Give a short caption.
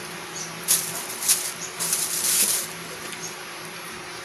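Clicks and knocks of black plastic tripod and phone-holder parts being handled and fitted together.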